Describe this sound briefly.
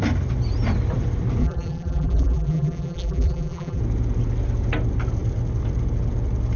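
Steady low drone of a fishing boat's engine running, with wash of the sea and wind underneath and a few faint short high chirps.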